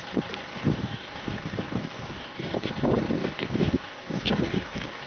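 A car engine idling, with an uneven low rumble that surges and eases every second or so.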